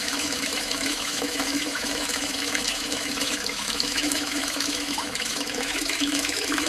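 Garden hose spraying a steady stream of water onto a dog's wet coat and splashing on the concrete floor.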